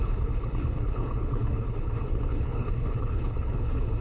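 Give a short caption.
Single-engine light aircraft's piston engine and propeller running at low power as the plane rolls out on the runway after landing: a steady, even low rumble.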